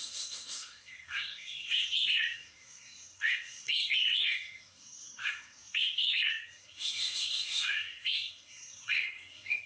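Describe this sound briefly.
Red-whiskered bulbul singing in its cage.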